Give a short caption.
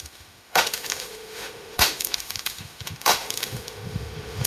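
A heavy 14-inch machete chopping dry jurema wood on a tree stump.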